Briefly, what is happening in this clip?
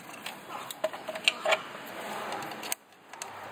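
Small clicks and light taps of bolts being started by hand into the plastic crankcase breather cover on a Dodge Ram 6.7L turbo diesel.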